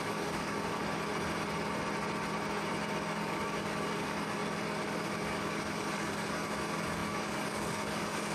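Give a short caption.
Lane No. 1 circular sawmill running steadily.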